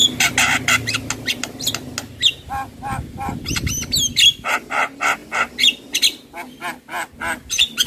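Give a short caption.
Javan myna (jalak kebo) singing at length: fast runs of sharp repeated chattering notes, gliding whistles and harsh calls.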